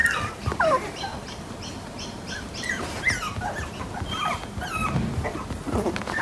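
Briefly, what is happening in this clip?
Four-week-old toy Cavoodle puppies whimpering and squeaking in short, high-pitched cries.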